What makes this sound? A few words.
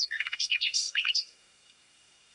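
songbird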